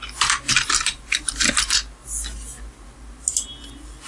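Computer keyboard being typed on: a quick, irregular run of keystroke clicks in the first half, then a couple of clicks near the end.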